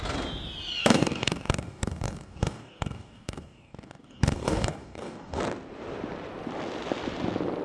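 Fireworks going off: a rapid volley of sharp bangs with falling whistles, giving way near the end to a dense crackling hiss.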